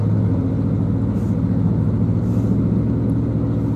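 A narrowboat's inboard diesel engine running steadily as the boat cruises, a low even engine note with a fast regular pulse.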